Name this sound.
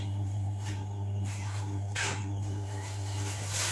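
knocks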